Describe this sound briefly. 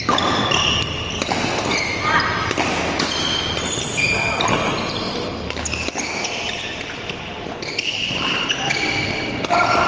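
Doubles badminton rally: several sharp racket hits on the shuttlecock, mixed with short high squeaks of shoes on the court floor.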